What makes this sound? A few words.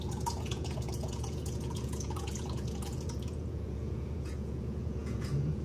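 liquid pouring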